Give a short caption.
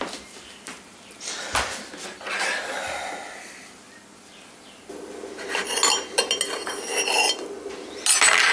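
Cutlery and plates clinking and scraping while pancakes are served.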